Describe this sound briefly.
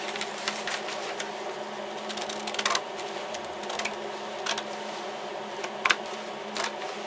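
Scissors cutting through printer paper.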